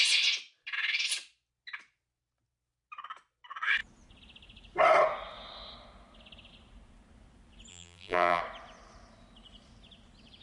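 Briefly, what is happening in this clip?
Macaques giving a few shrill screeching calls.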